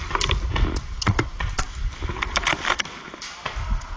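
Airsoft gunfire: a string of scattered, irregular sharp shots and snaps, the loudest a little under two seconds in and a quick cluster around three seconds in. A low rumble of movement on the microphone runs under the first half.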